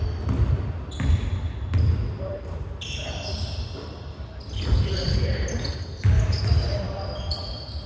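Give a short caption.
Basketball dribbled on a hardwood gym floor, with repeated thumping bounces, sneaker squeaks and players calling out to each other, all echoing in a large sports hall.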